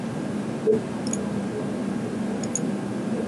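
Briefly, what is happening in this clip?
A few faint computer mouse clicks over quiet room tone.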